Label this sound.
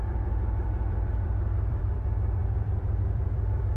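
grader engine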